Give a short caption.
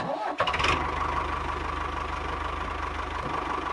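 Miniature toy tractor's small motor running steadily as it pulls its trailer away, with a fine rapid low pulse under a steady whine.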